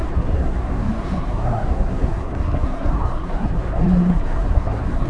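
Steady low rumble of background room noise, with a short low hum of a woman's voice about four seconds in.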